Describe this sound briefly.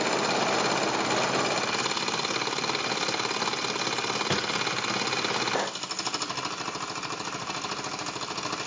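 Wilesco toy steam engine running steadily at speed, with its flywheel and string-belt-driven models turning: a continuous mechanical running noise whose tone shifts several times.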